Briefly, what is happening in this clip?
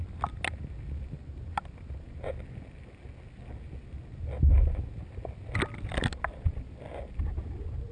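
Scattered sharp knocks and bumps over a low wash of water.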